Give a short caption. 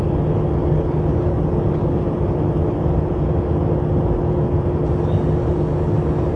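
Small 3 V DC motor spinning a plastic fan in a homemade toy air conditioner, switched on with a steady whirring hum that holds two even tones.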